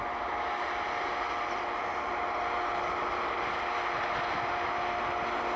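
A Freightliner Class 66 diesel locomotive's two-stroke engine droning with a steady multi-tone hum, growing gradually louder as the freight train approaches.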